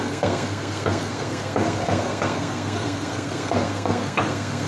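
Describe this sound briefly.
Meat cleaver chopping goat meat against a wooden log chopping block.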